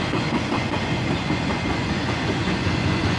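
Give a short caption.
Norfolk Southern piggyback freight cars carrying highway trailers rolling past: steady rolling rumble with runs of quick rhythmic clicks as the wheels cross rail joints.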